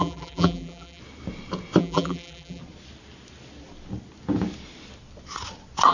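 A soap dispenser with a pump head being handled: soft knocks and rubs as it is turned and gripped, then near the end one sharp click with a short ring.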